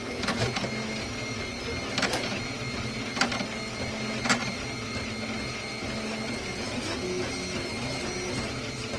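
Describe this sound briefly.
RepRap 3D printer running a print: its stepper motors whine in steady tones as the print head moves over the part.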